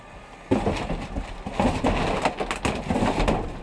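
Trash being rummaged through in a dumpster: plastic bags rustling and crinkling and cardboard boxes shifting and knocking, starting about a second in.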